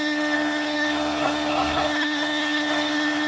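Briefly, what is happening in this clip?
APEX AP2030 CNC router spindle running while its bit cuts and engraves an MDF board: a loud, steady whine over a hiss of cutting.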